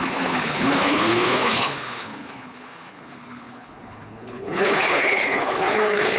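Classic Porsche 911 Targa's air-cooled flat-six revving as it pulls away, the pitch rising for about two seconds. About four and a half seconds in, a Jaguar F-Type coupe accelerates past with its revs climbing again.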